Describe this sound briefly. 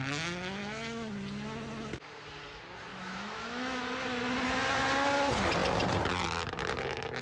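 WRC Rally1 cars' turbocharged four-cylinder hybrid engines passing at speed, four cars in turn, each engine rising in pitch again and again as it accelerates through the gears and loudest as it goes by.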